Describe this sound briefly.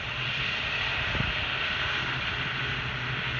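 Challenger self-propelled windrower running steadily as it mows the grass, a constant low engine drone.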